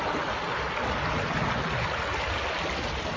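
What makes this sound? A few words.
stream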